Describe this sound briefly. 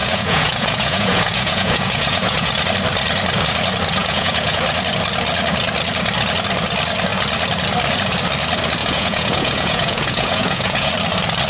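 V8 engine of a modified-class pulling tractor idling loudly and steadily on open exhaust.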